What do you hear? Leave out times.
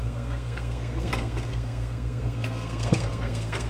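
Excavator diesel engine running steadily with a low, pulsing hum, with occasional short knocks and clanks from the machine.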